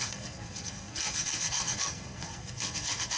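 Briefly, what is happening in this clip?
An orange being grated for zest on a metal hand grater: bursts of quick rasping strokes, about seven runs in all, with short pauses between.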